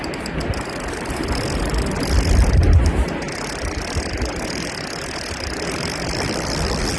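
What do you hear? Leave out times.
Spinning reel on a bolognese rod ticking steadily as line is wound in while a hooked fish is played.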